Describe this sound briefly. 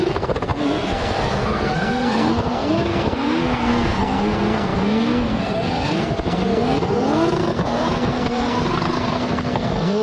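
Engines of two drift cars, one a BMW, revving up and down in quick, repeated swoops that overlap one another, over steady tyre noise from the sliding cars.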